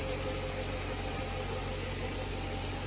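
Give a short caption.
A motor running steadily at an even speed, a constant low drone with no change in pitch.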